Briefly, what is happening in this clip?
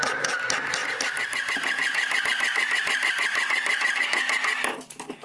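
Hand file rasping over the steel of an old axe head in quick, even strokes, in two long runs with a short pause between.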